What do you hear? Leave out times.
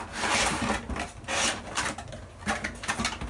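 Cardboard shipping box being opened and handled: flaps and panels scraping and rubbing, with knocks against the desk.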